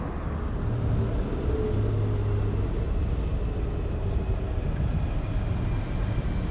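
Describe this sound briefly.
Loaded diesel logging trucks passing close by one after another, engines running with a heavy low rumble and tyres on the road, easing briefly between trucks.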